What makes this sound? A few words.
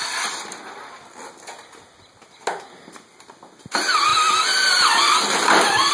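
toy ride-on motor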